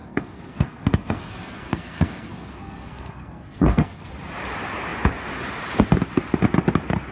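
Aerial fireworks going off in irregular sharp bangs. A heavier boom comes about four seconds in, and a rapid run of pops follows near the end.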